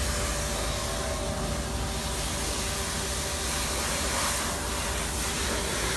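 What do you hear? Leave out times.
Street cleaner's high-pressure water hose spraying the pavement: a loud, steady hiss of the water jet with a low rumble underneath.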